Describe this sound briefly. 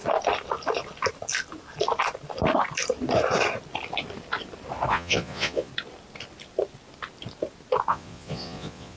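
Close-miked eating of chewy jjolmyeon noodles.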